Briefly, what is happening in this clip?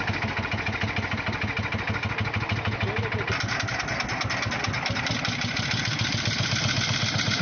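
Single-cylinder two-stroke hot-bulb engine of an Ursus C-45 tractor idling with a steady, even beat.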